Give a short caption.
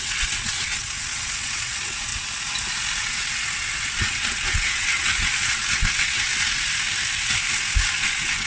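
Grated beetroot cooking in butter and sugar in a frying pan, sizzling steadily.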